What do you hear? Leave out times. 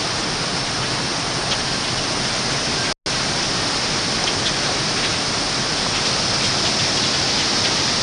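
Hurricane wind and rain heard as a steady, even rush of noise.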